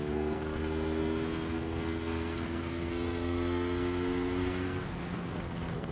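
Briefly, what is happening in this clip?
Pit bike's single-cylinder engine heard on board while ridden around a track. Its pitch climbs under throttle and drops sharply several times at gear changes or when the throttle closes for corners.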